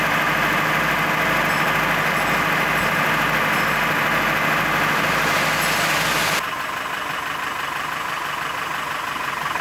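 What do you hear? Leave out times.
Tata tipper truck's diesel engine held at raised revs to drive the hydraulic hoist as the dump body tips up, with a loud steady hiss and whine over the engine note.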